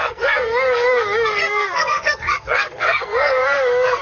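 Dogs howling and yelping: long wavering cries broken by short sharp yelps.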